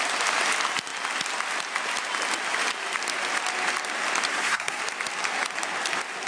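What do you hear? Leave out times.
Large football stadium crowd applauding with dense, sustained clapping.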